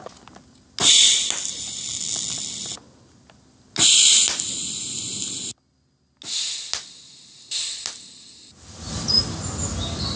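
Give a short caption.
Small stainless-steel parts being handled and fitted together by hand, with scattered light metallic clicks and a brief low hum.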